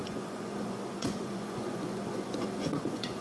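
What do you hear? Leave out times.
Small irregular metal clicks and ticks of a screwdriver and screws being tightened into a carburetor from a 1975 Johnson 70 hp outboard, about a dozen in all.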